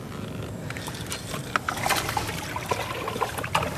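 Light splashing and trickling water close to the boat as a hooked bass is fought on the line, with scattered small clicks over a low steady hum.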